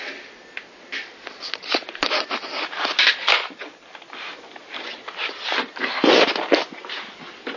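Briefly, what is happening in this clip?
Rustling and handling noise with irregular clicks and knocks as things are moved about and the camera is jostled.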